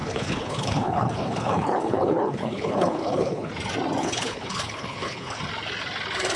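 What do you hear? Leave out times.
Mahindra 275 DI tractor's three-cylinder diesel engine running under load as it pulls a loaded soil trolley through mud.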